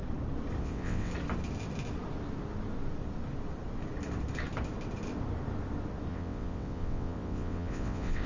room, Novigrad, Croatia - doors
room, wind, thunder, rain, creaking with doors, steps ...